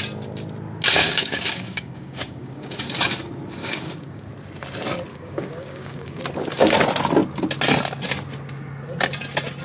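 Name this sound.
knocks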